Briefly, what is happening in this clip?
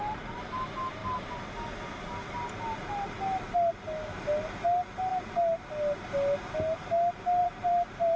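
Glider's audio variometer beeping, its tone rising and falling in pitch as the climb rate changes, over the steady rush of airflow around the cockpit.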